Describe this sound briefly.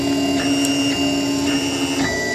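Printrbot Simple Metal 3D printer's stepper motors whining in steady pitched tones as the print head traces the outline of a small test square.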